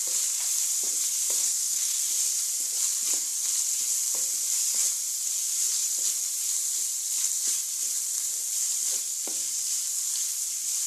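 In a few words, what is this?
frying food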